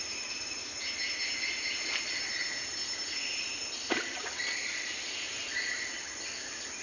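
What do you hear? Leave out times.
Riverside insects chirring steadily.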